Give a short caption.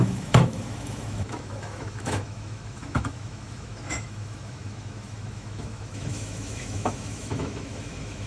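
Wooden spatula knocking and scraping against a metal bowl as crab meat is mixed into sushi rice.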